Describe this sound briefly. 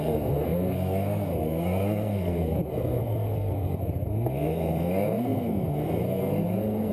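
Snowmobile engine running as the machine rides along, its pitch rising and falling again and again with the throttle.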